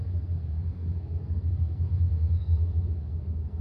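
Low, uneven rumble with a faint hiss above it.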